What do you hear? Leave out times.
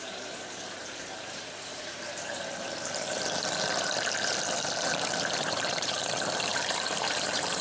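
Water flowing steadily through a DIY aquarium overflow and sump.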